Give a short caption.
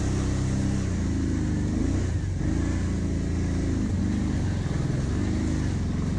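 ATV engine running under load as the quad drives through mud, its revs rising and falling the whole time.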